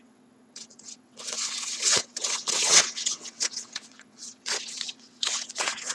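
Taco Bell burrito paper wrappers being torn and crumpled off by hand: a run of irregular crinkling and tearing noises, busiest between about one and a half and three seconds in, with a second flurry near the end.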